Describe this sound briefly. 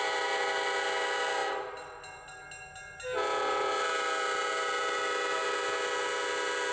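An approaching GP7 diesel locomotive sounds its multi-note air horn in four blasts, long, long, short, long: the standard grade-crossing signal.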